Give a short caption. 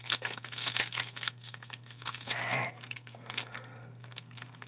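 Plastic-foil wrapper of a Pokémon booster pack being torn open and crinkled by hand.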